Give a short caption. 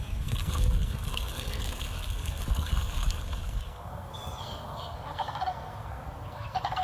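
Water sloshing as a tiger lies and shifts in her pool, over a steady low outdoor rumble.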